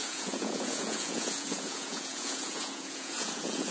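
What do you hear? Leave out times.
A motorboat running steadily on the river, with a faint engine hum under rushing water and wind noise on the microphone.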